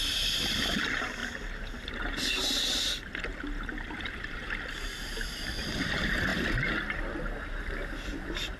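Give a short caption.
Scuba diver breathing through a demand regulator underwater.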